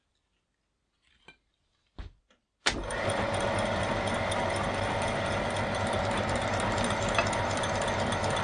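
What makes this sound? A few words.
meat grinder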